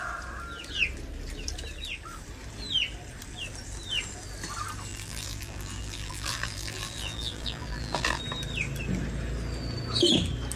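Birds chirping, with many short falling chirps scattered through, over a low steady background hum. Two sharp knocks stand out, one about seven and a half seconds in and a louder one about ten seconds in.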